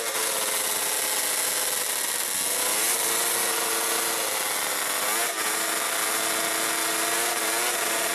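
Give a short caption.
Snowmobile engine held at high revs for a burnout, its track spinning on the pavement with a steady hiss, the engine pitch wavering up and down.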